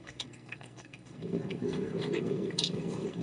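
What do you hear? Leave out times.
A cat licking lickable paste treat from a squeezed tube, wet licking and smacking in two stretches.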